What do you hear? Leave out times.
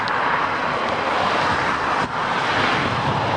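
Jet engine noise from the Airbus A350's Rolls-Royce Trent XWB turbofans as the airliner rolls along the runway.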